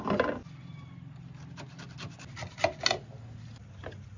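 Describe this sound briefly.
Knife cutting the skin off a pineapple: short, irregular crunching slices and scrapes.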